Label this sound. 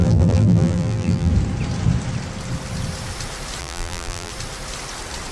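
thunderstorm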